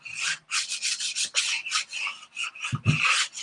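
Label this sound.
chalk pastel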